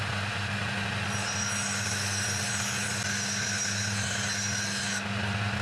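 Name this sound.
lathe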